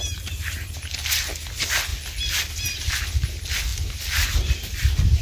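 Footsteps through grass, a soft step about every half second, over a low rumble of wind or handling on the microphone, with a few faint high chirps.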